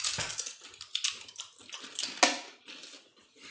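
Several people biting into and chewing crunchy chips: an irregular run of crisp crackling crunches.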